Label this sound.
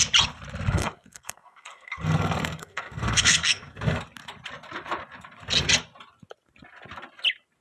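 budgie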